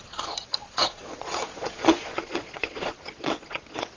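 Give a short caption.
Chewing of breaded deep-fried pickle chips: irregular crunches as the crisp breading is bitten and chewed.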